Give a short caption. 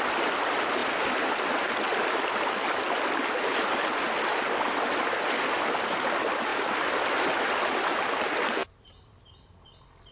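Shallow stream running fast over rocks, a steady rush with splashing from people sitting and wading in the water.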